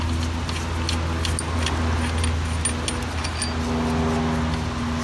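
Light metallic clicks and clinks of long steel bolts and hand tools being handled at an automotive AC compressor as it is unbolted, over a steady low hum.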